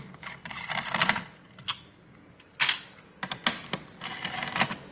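Screwdriver backing out the screws of a motherboard's stock AM5 CPU-cooler retention brackets: small clicks and scrapes in short bursts, with a brief lull about two seconds in.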